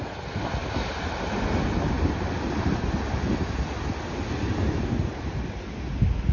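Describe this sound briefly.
Wind rumbling and gusting on the microphone over a steady rushing wash of surf.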